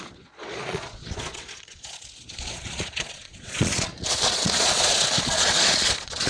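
Light rustles and knocks as a cardboard box is opened, then a plastic bag crinkling loudly from about halfway through as it is pulled open and off the item inside.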